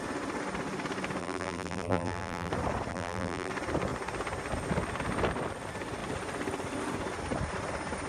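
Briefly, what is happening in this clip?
Sikorsky S-58ET cargo helicopter hovering close overhead with a sling load, its rotor beat and engine drone loud and steady.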